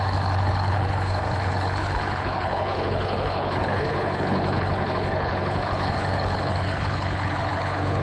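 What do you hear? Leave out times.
GM 4-71 supercharged two-stroke diesel ("Screaming Jimmy") running with no load just after starting on a freshly filled secondary fuel filter.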